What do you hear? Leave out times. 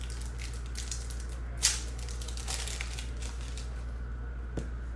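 Foil trading-card pack wrappers being torn open and handled, giving short irregular crinkles and crackles as the cards are pulled out, over a steady low hum.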